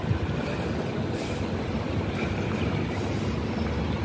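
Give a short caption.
Wind rumbling on the microphone outdoors, a steady low rumble that shifts irregularly.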